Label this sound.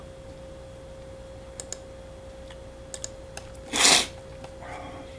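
computer mouse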